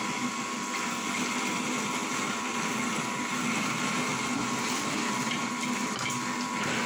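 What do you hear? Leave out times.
Electric soybean milk grinder running steadily, its motor humming as it grinds soaked soybeans while water is poured in, with liquid rushing through.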